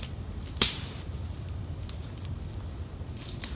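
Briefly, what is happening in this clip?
Footsteps on a forest floor of dry pine needles and twigs: irregular sharp crunches and snaps.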